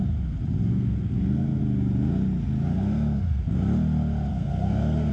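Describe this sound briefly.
Can-Am quad bike engine revving up and down again and again as it drives through shallow muddy water, heard close up from on the machine.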